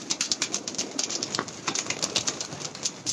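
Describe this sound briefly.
Domestic pigeons in a loft cooing, with wings flapping and many quick sharp clicks.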